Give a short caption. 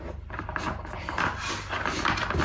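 Hard plastic dog treat puzzle with stacked bone-shaped layers being pushed about by a malamute's nose: irregular clacks, clicks and scrapes of plastic on plastic and on the floor as the dog works the layers to get at the treats.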